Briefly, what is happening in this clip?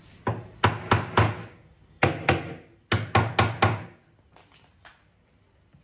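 Pneumatic nail gun firing rapid strings of nails into the wooden panels of a subwoofer cabinet, in six bursts of many quick sharp shots each, with short pauses between.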